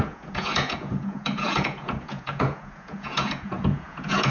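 Cast-iron bench vise being cranked shut by its handle: about eight short, irregular metal scrapes and clicks as the screw turns and the handle bar slides and knocks.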